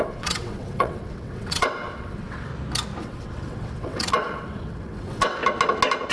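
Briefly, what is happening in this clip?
Irregular sharp metallic clicks and clinks of a hand tool working the transfer case plug as it is screwed back in, starting with a brief ringing clink.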